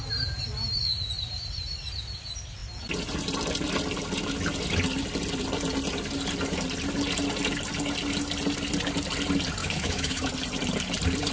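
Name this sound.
running water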